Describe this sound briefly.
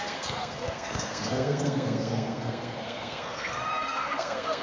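Basketball game sounds: a ball bouncing on a hard court amid scattered sharp knocks and shoe noises.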